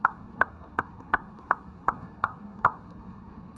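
Quaker parrot making a rapid, even series of short clicks, about three a second, over a faint steady low hum.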